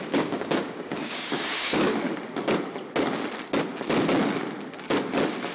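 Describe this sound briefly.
Aerial fireworks going off in quick succession: an irregular string of bangs and cracks.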